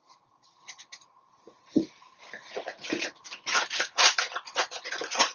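Scratchy, rapid plastic rustling of soft card sleeves and packaging being handled while a trading card is sleeved, with one light knock about one and a half seconds in.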